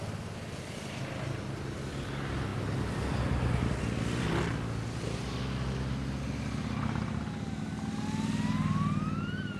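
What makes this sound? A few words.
motorcycles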